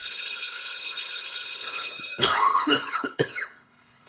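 A steady high ringing tone for about two seconds that cuts off, then a man coughing and spluttering close to the microphone after choking on a sip of water.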